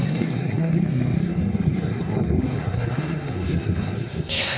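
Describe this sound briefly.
Street traffic: a motor vehicle's engine running close by.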